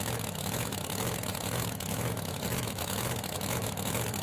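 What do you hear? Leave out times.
Boosted V8 engine of a Mustang-bodied outlaw drag car idling loudly and steadily.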